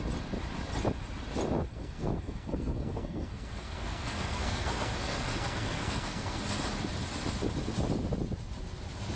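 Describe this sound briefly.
Freight cars of a CSX train rolling past: a steady rumble of steel wheels on rail, with two spells of wheel clicks over rail joints. Wind buffets the microphone, adding a low rumble throughout.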